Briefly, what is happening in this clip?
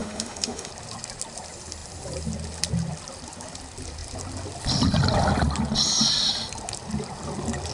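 Scuba regulator breathing heard underwater.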